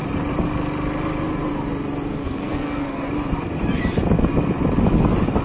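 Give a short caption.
Motorcycle engine running steadily while riding, with occasional knocks and rattles from the rough gravel road surface.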